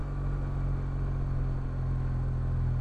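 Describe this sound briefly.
Kawasaki W800's air-cooled parallel-twin engine running steadily under way, heard from the rider's seat.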